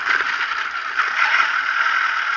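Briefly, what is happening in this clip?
Steady rattling and scraping of an RC buggy driving fast over dirt and grass, picked up by a camera mounted on the car.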